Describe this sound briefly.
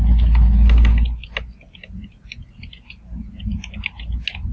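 Computer keyboard being typed on: irregular key clicks, some in quick runs, over a low background rumble.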